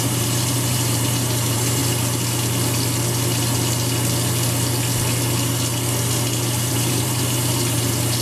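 Steady low machine hum with an even hiss over it, unchanging throughout.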